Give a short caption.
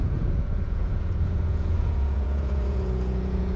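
A 15 hp Yamaha outboard motor pushes an inflatable dinghy along at a steady note.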